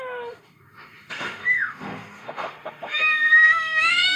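Calico cat meowing: a falling meow trails off at the start, then a long, drawn-out meow begins about three seconds in.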